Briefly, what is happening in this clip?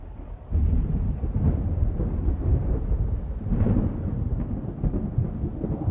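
Thunderstorm.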